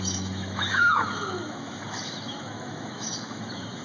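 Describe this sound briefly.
Pool water splashing and trickling as a toddler climbs out of the pool.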